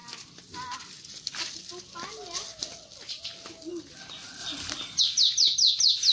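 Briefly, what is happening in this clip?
A bird calling: a quick run of about six high, falling notes.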